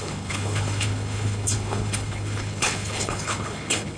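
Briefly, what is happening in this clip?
Cutlery clinking and tapping against plates and dishes during a meal: about a dozen short, sharp, irregular clinks, over a low steady hum.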